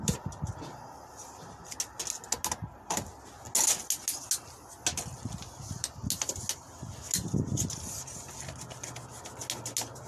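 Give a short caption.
Steel tape measure blade being worked in the gap between a car door and its frame: an irregular run of small clicks and taps, with a few duller knocks.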